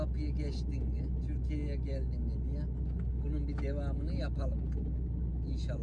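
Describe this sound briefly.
Diesel truck engine running under way, a steady low drone heard from inside the cab.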